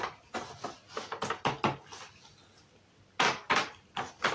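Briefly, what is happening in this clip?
A cardboard cake box being picked up and handled: a run of irregular light knocks and scrapes.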